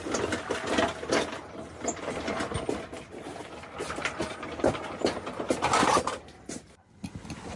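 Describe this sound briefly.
A riding mower pushed by hand with its engine off.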